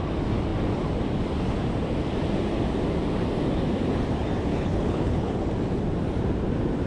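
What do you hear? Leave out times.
Ocean surf breaking and washing over a rock ledge, a steady rush of white water, with wind buffeting the microphone.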